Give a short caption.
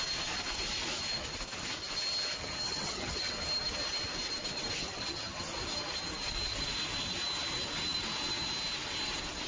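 Swiwin 300 RC model jet turbine running.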